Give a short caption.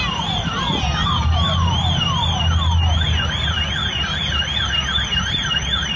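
Police sirens.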